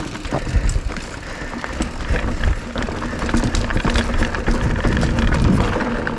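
Mountain bike riding over rough, rocky trail: the bike rattles and clicks with many small knocks from the rough ground, over a low rumble that swells half a second in and again near the end.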